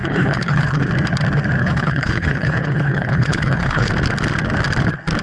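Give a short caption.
Mountain bike riding fast down a rough dirt trail, heard from a camera mounted on the bike: a steady rumble of wind and tyre noise with constant rattling clicks as the bike jolts over roots and rocks.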